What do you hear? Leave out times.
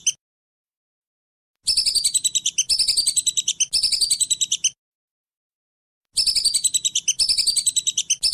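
Whistling duck (belibis) calling.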